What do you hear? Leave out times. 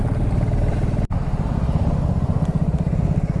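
Royal Enfield Classic 350's single-cylinder engine running steadily while riding, a fast, even low pulse.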